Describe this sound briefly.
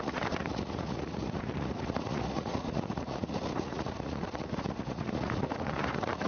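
Running noise of a moving Indian Railways passenger coach heard at an open window.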